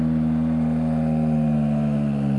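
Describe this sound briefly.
Ferrari P80/C's twin-turbo V8 idling.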